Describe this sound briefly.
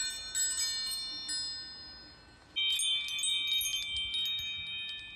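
Wind chimes ringing in turn: first a bright, high tinkling of quick strikes.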